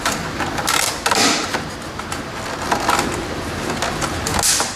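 Clear plastic sign cover being pressed into a Liebherr countertop fridge's plastic sign frame: scattered plastic clicks and snaps as its tabs seat in their holes, the louder snaps about one and a half seconds in and about four and a half seconds in.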